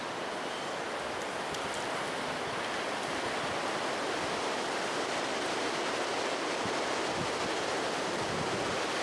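Strong windstorm wind rushing through bare treetops: a steady, even rush that grows gradually louder over the second half.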